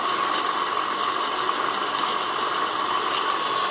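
Small 1930s steam turbine running on steam at about 55 psi: a steady hiss of steam with a constant high whine held at one pitch.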